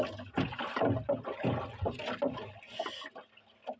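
A quick, irregular run of knocks and thumps on a small boat's hull, with rustling, as a fishing handline is hauled in hand over hand. It dies away after about three and a half seconds, with one last knock near the end.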